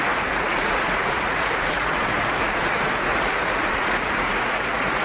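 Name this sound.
applause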